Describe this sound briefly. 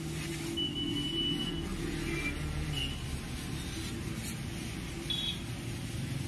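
Roadside traffic with passing vehicles and a few short horn toots over the steady hiss of a hose spraying a motorcycle.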